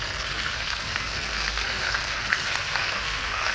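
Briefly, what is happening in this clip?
Courgette rounds frying in hot olive oil over high heat: a steady sizzle with fine crackles.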